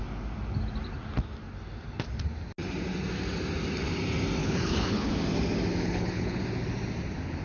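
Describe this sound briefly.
Road traffic running through an intersection.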